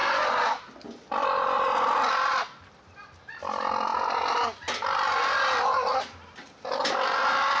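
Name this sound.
crowned crane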